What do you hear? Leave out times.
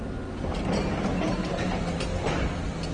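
Hyundai 290LC crawler excavator's diesel engine running steadily under load through a full loading cycle.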